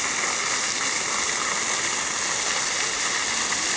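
Vertical jet of a ground-level plaza fountain, its water falling and splashing onto the wet paving in a steady rush.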